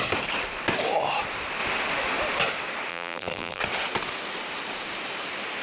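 Shotgun shots on a driven game shoot. Three loud reports come just after the start, about three and a half seconds in, and near the end, with fainter, shorter cracks between them.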